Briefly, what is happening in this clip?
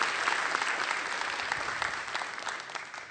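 Audience applauding.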